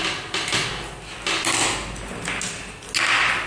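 Small objects being handled on a wooden workbench: a scatter of light taps and clicks from loose wires and tools, with a sharper knock about three seconds in.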